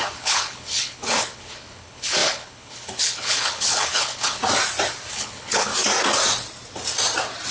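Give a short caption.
Plastic wrap and foam packing rustling, crinkling and scraping as they are handled and pulled out of a cardboard box, in irregular short bursts throughout.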